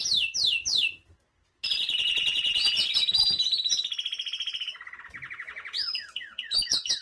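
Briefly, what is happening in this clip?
Domestic canaries singing, high-pitched: long rolling trills and fast runs of repeated notes with gliding phrases between them.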